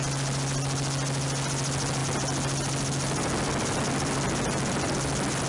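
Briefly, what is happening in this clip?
Helicopter in flight heard from aboard: turbine and rotor running steadily, a constant low hum under a wide, even rush of wind and engine noise.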